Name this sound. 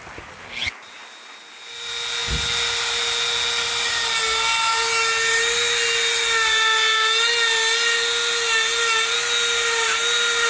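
rotary tool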